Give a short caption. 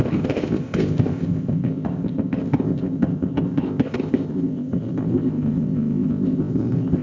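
Bridgeported turbo 13B rotary engine in a Toyota KE25 Corolla revving hard during a burnout, its pitch swinging up and down repeatedly.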